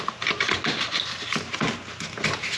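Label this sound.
plastic parts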